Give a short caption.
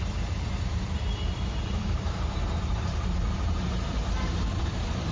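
Traffic crawling through a flooded underpass: a steady low rumble of engines and tyres in water.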